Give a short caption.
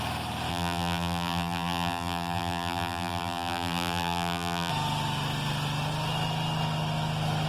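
1976 Wheel Horse D-160 garden tractor's engine running steadily while the tractor pushes snow with its front blade.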